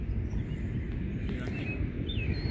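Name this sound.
bird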